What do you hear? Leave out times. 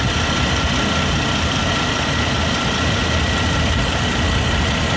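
Steady low engine rumble, with a faint steady high whine over it.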